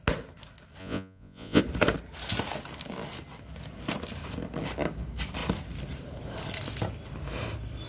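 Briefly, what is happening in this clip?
Plastic and paper packaging of a phone box being crinkled and torn open, with sharp clicks and snaps of the box being handled.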